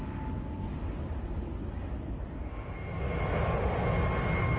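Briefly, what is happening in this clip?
Boeing 787 jet airliners climbing out after take-off. The first passes overhead, its engine tones falling in pitch, and fades away.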